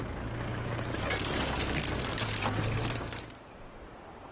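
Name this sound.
vehicle engine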